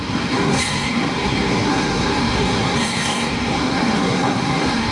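Hobart meat band saw running with a steady whine while cutting meat, with two brief brighter hisses about one and three seconds in.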